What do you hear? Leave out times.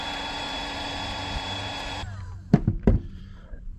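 Milwaukee M18 cordless heat gun running steadily, its fan giving a steady rush with a thin high whine, as it shrinks heat shrink over a crimped battery-cable lug.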